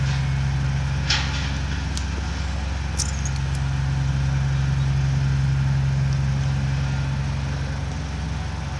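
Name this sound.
engine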